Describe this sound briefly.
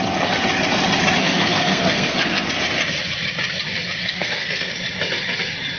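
Twin ALCO diesel locomotives passing close with a heavy engine rumble.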